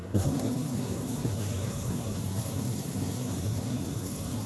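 Hot air balloon's propane burner firing overhead: a loud, steady rushing noise that starts suddenly just after the beginning and holds.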